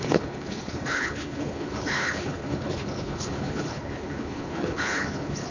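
Crows cawing: three short caws spread over the few seconds, over a steady low hum. A single sharp knock sounds about a third of a second in.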